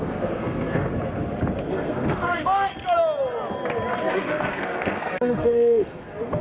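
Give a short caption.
Many voices talking and calling out at once, overlapping, with no single clear speaker: the chatter of a crowd of spectators.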